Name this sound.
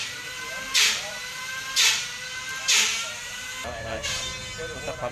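knocking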